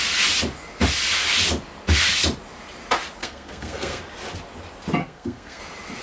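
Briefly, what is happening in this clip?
Chipboard strips sliding and scraping across a wooden workbench.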